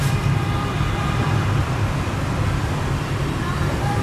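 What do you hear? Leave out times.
Steady low background rumble with no clear source.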